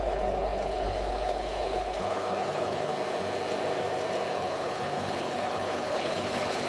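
O gauge model train rolling past at close range: a steady whirring rumble of the locomotive's motor and the wheels on the track. A low hum drops out about two seconds in.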